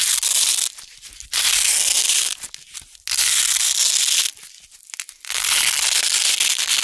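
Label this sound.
velcro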